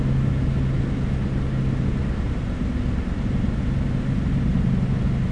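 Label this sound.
engine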